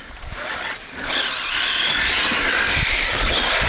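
Losi Tenacity T 4WD truggy's brushless electric motor whining as the truck accelerates, growing louder from about a second in, with heavier rumble near the end as it drives off the ramp into a jump.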